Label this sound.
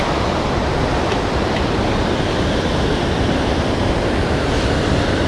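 rushing water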